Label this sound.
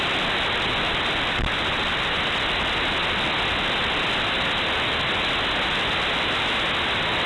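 recorder noise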